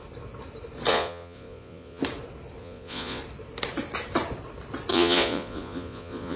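Scattered soft rustles, taps and clicks of hands handling baby monkeys on cloth in a cardboard box. The sharpest click comes about half a second in, and a short cluster of louder rustles comes about four and a half seconds in.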